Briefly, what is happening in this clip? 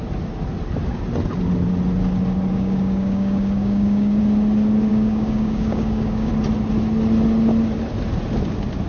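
BMW Z3's engine pulling hard at track speed.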